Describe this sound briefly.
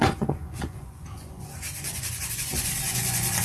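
Aerosol brake cleaner sprayed and a toothbrush scrubbing a circuit board to wash off solder flux.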